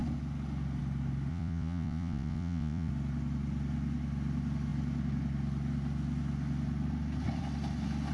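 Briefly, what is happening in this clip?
Diesel engine of heavy earthmoving machinery running at a steady speed.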